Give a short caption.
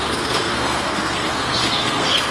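Small songbirds chirping repeatedly over a steady outdoor hiss.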